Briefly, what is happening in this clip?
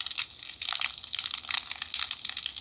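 Fireplace crackling: a steady, dense run of small irregular snaps and pops, with no single loud pop standing out.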